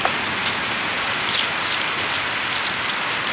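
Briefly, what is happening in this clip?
Puppy moving about and sniffing in dry grass and fallen leaves: soft scattered rustles and ticks over a steady outdoor hiss.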